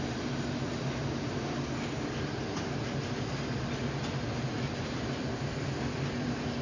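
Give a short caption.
Steady, loud drone of a Saurer Zinser Impact 72XL ring spinning machine and the mill machinery around it running, with a constant low hum underneath.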